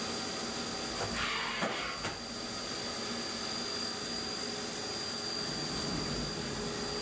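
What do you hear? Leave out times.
Haas VF-2 vertical CNC machining center running a deburring program: a steady spindle and machine whine with several fixed tones, over the hiss of coolant spray.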